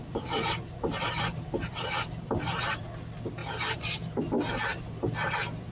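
Pencil on paper, drawing small circles in a run of short, quick strokes: a faint, repeated scratching.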